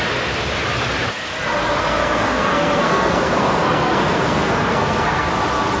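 Strong wind rushing steadily, with a short dip about one and a half seconds in.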